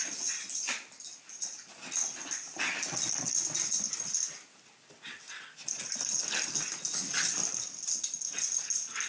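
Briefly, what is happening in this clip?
Two small dogs, one a Jack Russell terrier, play-fighting: irregular breathy dog noises, on and off, with a couple of brief lulls.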